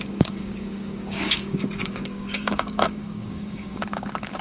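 Metal clinks and taps of a socket wrench and loose nuts against the cast-iron manifold while the manifold nuts are undone. One sharp clink about half a second in is the loudest, with a few lighter clinks after it and a quick scatter of small clinks near the end.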